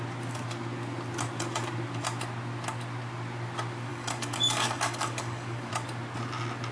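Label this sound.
bathroom scale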